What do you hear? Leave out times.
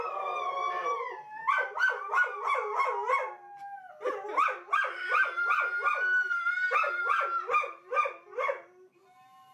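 A dog howling along to a child blowing a plastic recorder.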